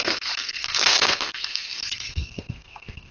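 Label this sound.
footsteps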